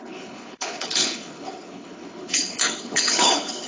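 Metal cookware and utensils knocking and clinking on a gas stove: one noisy clatter about a second in, then several sharp clinks in the second half.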